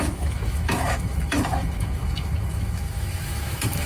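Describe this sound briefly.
A spoon stirring oyster mushrooms in a frying pan on a gas hob, knocking and scraping against the pan, with low, steady frying underneath.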